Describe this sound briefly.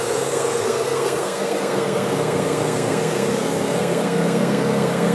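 A machine running steadily.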